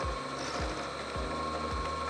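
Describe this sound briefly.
Vertical milling machine spindle running at about 500 RPM with a 3/8-inch end mill cutting a 1911 pistol frame's tang in a beavertail fixture.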